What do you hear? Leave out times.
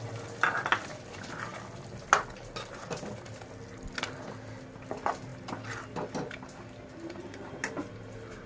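A metal ladle stirring thick chicken curry in a pressure cooker: irregular scrapes and knocks of the ladle against the pot, with the gravy sloshing.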